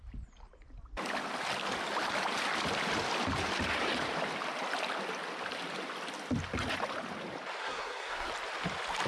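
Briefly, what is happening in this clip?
Canoe moving on the river.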